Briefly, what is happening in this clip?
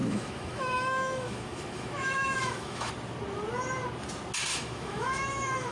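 Long-haired tabby cat calling while being stroked with a grooming glove.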